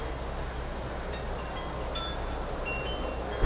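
A few scattered high, thin, bell-like tinkles, like chimes, over a steady background hiss; a short low thump near the end.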